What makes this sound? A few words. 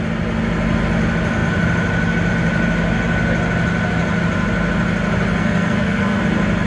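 machine hum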